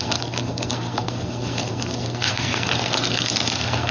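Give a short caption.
Brown paper bag crinkling and rustling as a crayon is rubbed over it and the bag is handled.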